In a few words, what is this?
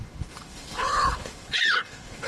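gull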